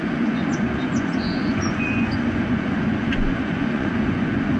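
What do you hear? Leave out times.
Steady, even rushing outdoor noise at a riverbank, with no breaks.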